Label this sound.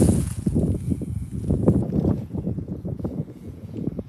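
footsteps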